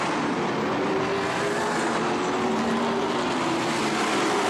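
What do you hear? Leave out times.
A pack of late model stock cars racing on a short oval, their V8 engines running loud and continuous, with pitches repeatedly rising and falling as the cars pass and accelerate through the turns.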